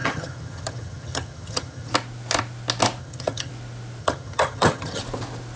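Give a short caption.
Irregular small clicks and taps of Phillips screws being backed out of a laptop's plastic bottom cover and picked out by hand.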